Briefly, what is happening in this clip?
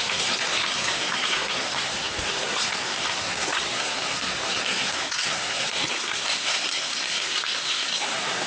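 Oil sizzling in a pan of frying bitter melon over a wood fire.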